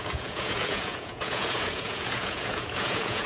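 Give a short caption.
Plastic mailer bags crinkling and rustling as they are handled and opened, in uneven bursts.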